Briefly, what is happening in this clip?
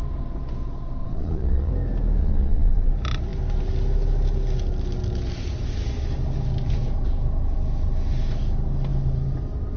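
Car engine and road rumble heard from inside the cabin, the engine note rising and falling as the car moves slowly in traffic, with a few sharp clicks.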